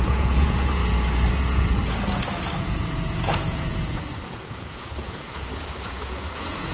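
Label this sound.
bulldozer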